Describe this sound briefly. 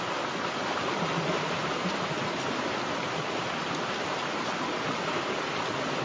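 Steady rushing noise, like running water, with a few faint clicks.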